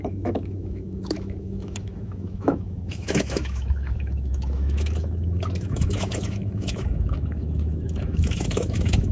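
A low, steady engine hum with water sloshing against a small boat and a few short knocks.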